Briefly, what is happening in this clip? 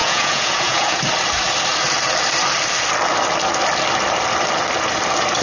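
Mongolian beef sauce with onions and chilies sizzling in a frying pan as it is stirred with a spatula: a steady hiss with a few soft knocks of the spatula against the pan.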